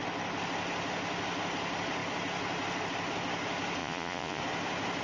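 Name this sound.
fire truck engine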